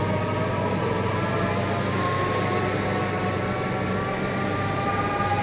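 SENNEBOGEN 735 E-Series timber handler's engine and hydraulics running under load, a whine of several tones slowly rising and falling in pitch over a steady low hum.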